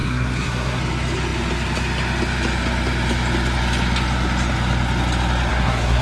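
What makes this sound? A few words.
tractor engine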